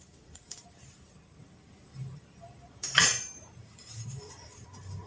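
One short metallic clatter, a utensil against the pan or counter, about three seconds in, with a brief ring; otherwise only a couple of faint clicks.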